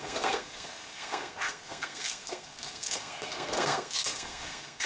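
Handling noise from a box of 1/4-inch toggle bolts: scattered light clicks and small metal rattles, with a sharper click about four seconds in and another near the end.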